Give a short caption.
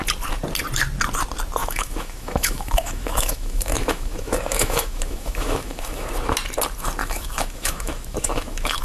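Crunching bites and chewing of chocolate-coated frozen grapes, the hard chocolate shell cracking in many sharp crackles throughout.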